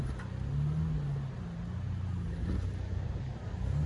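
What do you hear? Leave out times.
Toyota Land Cruiser 4WD engine running at low speed as the vehicle crawls over a rocky dirt track. The revs rise and fall repeatedly, with a steady low rumble underneath.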